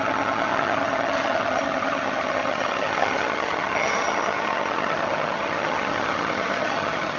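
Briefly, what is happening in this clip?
Steady hum of factory machinery.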